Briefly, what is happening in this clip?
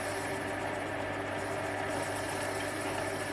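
Small hobby metal lathe running steadily, its motor and gear drive humming, while the tool turns an aluminium part; a higher cutting noise comes and goes several times as the tool is fed in and backed off.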